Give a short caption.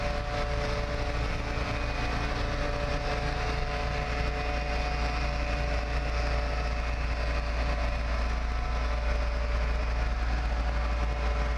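Truck-mounted MPG 285 TM knuckle boom crane running steadily, its truck engine humming with a steady whine over a heavy low rumble.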